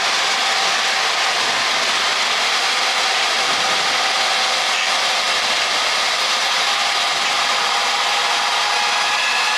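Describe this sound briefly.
Cabin noise of a single-engine Cessna trainer flying a power-on stall: steady engine and airflow noise that eases as the plane slows.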